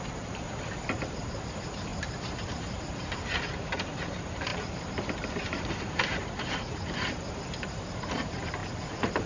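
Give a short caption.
Insects chirring steadily in a high, even drone, with scattered irregular rustles and snaps of dry leaf thatch and bamboo being handled.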